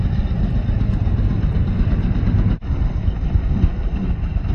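Go-kart engines running, a dense low drone with a brief break nearly three seconds in.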